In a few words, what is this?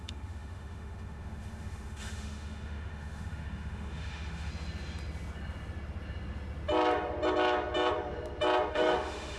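train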